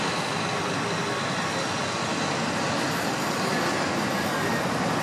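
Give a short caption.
Steady, even rumble of road traffic, with no distinct calls or knocks standing out.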